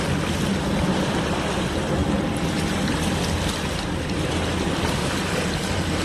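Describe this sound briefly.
Sea waves washing steadily against coastal rocks, with a steady low rumble underneath.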